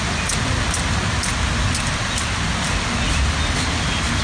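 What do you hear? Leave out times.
Trigger spray bottle misting sugar water onto a package of honey bees.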